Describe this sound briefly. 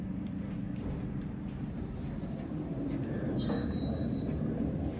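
Gangtok Ropeway cable car station machinery running with a steady low rumble, under people's voices.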